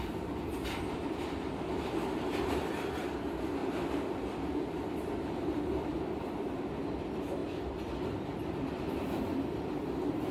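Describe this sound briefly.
New York City Subway B train running, heard from inside the car as it pulls out of a station into the tunnel: a steady rumble that grows slightly louder.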